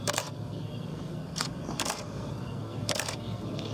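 A single-lens reflex camera's shutter firing four times at uneven intervals, each a sharp click, over a steady low hum.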